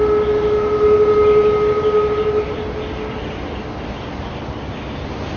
本福村, Hsiao Liouciou Island - Birds singing
Birds singing, Traffic Sound, Sound of the waves
Zoom H2n MS +XY